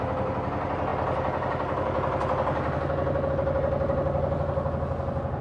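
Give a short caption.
Fishing boat's inboard engine running steadily while the boat is under way, a constant drone with a steady tone.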